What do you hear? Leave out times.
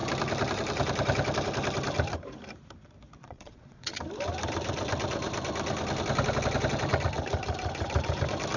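Electric sewing machine stitching through fabric in spurts: the needle runs fast and even.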